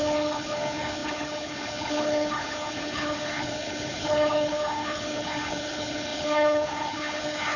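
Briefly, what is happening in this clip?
CNC router spindle carving wood: a steady whine from the spinning cutter over a rough cutting noise.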